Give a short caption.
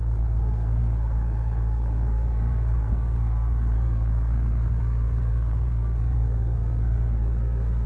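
Truck engine idling while a NAPA electric on-board air compressor runs, pumping the air tanks up from empty. The two make a steady, low hum.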